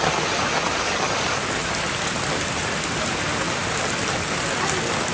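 Heavy rain falling steadily onto flooded paving, splashing into the standing water.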